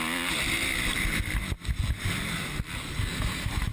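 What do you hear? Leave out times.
Motocross bike engine, heard from a camera mounted on the bike, revving up and down again and again through gear changes and corners. Frequent sharp knocks are heard along with it.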